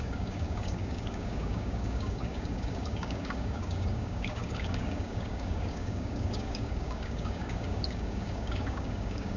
It's a beautiful old brick-built Victorian pumping station on the Kennet and Avon canal just outside Reading. It's roof went into disrepair a few years ago but a new one was put in place with stories of turning it into a canal-side cafe. The door was locked and double bolted, but that didn't last long..Now you can gain access, and this is one of the lovely soundscapes that greets your ears. Sony M10